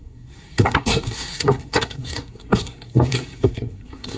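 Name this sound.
pipe handling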